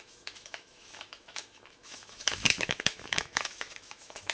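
Crinkling of a sheet face-mask sachet handled close to the microphone: scattered small crackles that get louder and denser about two seconds in for a second or so, then ease off.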